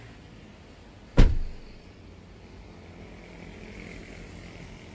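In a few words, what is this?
knocks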